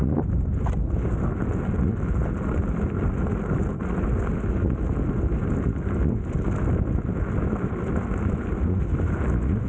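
Steady wind rumble on the microphone of a rider moving along a gravel-and-dirt trail on an electric unicycle, mixed with the tyre rolling over the loose surface.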